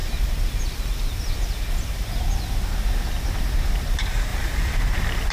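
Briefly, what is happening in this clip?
Outdoor ambience.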